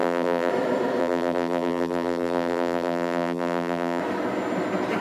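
Radio-controlled 8x8 tipper truck driving under load, with a steady engine-like running sound.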